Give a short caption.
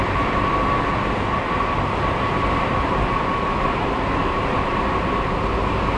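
Steady road and engine noise of a car driving at highway speed through a tunnel, heard from inside the cabin, with a steady high-pitched hum.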